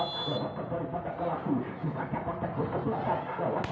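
Crowd chatter and voices around a volleyball court. A short, steady, high referee's whistle sounds right at the start, and a single sharp slap comes just before the end: the whistle authorising the serve, then the ball being struck on the serve.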